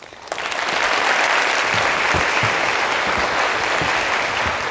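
A large audience of junior-high students applauding, many hands clapping together. It builds up over about the first second, then holds steady.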